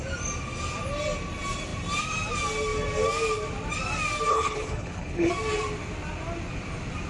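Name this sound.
traffic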